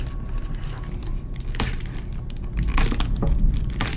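Aluminium foil tape crinkling as cut tabs of it are folded over and pressed down by hand onto a foil-faced insulation wrap, with a few sharp crackles, the louder ones in the second half.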